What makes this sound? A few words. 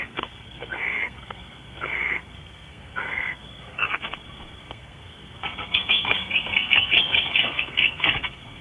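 barn owl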